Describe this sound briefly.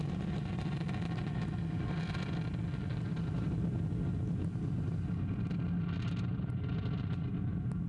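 Ariane 5 ECA lifting off, its two solid rocket boosters and Vulcain 2 core engine burning together.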